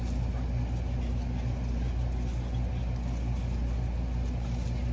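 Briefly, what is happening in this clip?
A machine running with a steady, unchanging low hum.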